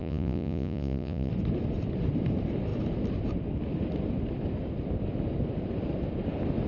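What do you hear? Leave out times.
Wind rushing over a GoPro Hero 2's microphone, mixed with mountain bike tyres rolling over a gravel trail, growing steadily louder as the bike gathers speed downhill.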